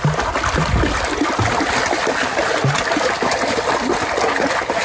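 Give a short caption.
Continuous splashing from a child kicking her legs in shallow pond water as she tries to swim, with many sharp slaps of water.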